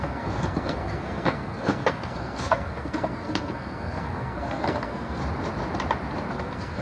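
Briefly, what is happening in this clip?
A plastic bag crinkling and rustling in scattered sharp crackles as a dog grips and carries it in its mouth, over steady outdoor background noise.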